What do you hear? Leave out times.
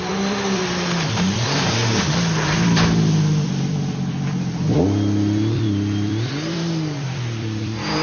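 Jet boat engine revving up and down as the boat is driven hard, its pitch rising and falling with the throttle.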